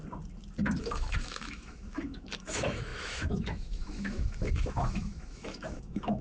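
A man chewing a big mouthful of flathead fish taco close to the microphone: irregular wet mouth clicks and squelches, with a brief hiss about two and a half seconds in.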